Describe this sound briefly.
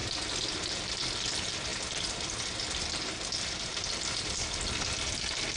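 Egg-battered chicken cutlets frying in olive oil in a skillet: a faint, steady sizzle with fine crackling, broken by a few light clicks.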